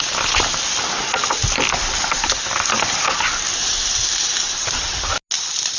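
Thick ribeye steaks sizzling on a steel grill grate over campfire coals: a steady hiss with many sharp pops and crackles, thickest in the first few seconds and sparser after.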